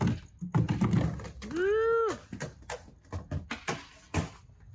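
Skateboard wheels rolling on a wooden ramp with a run of clacks and knocks from the board, and a short high call that rises and falls about two seconds in.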